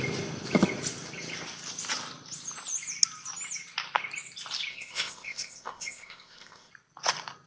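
Dry leaf litter rustling and pattering as macaques scamper over it, with a run of faint, high-pitched chirps, two or three a second, through the middle.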